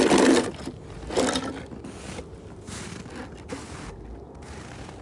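Toy cars scraping on a hard surface: a loud scrape at the start, a shorter one about one and a half seconds in, then softer scraping with small clicks.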